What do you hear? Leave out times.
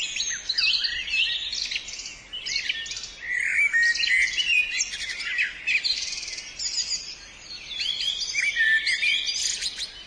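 Several songbirds singing at once: a dense, continuous chorus of overlapping high chirps and warbles.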